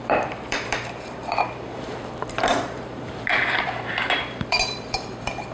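Knife and cake server clinking and knocking against the cake stand and countertop as a slice of cake is cut and lifted out: a string of about a dozen sharp clicks and knocks, the first the loudest.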